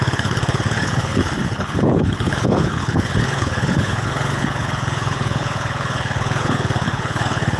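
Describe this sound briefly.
Motorcycle engine running steadily while riding.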